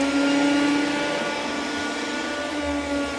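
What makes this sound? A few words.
vacuum cleaner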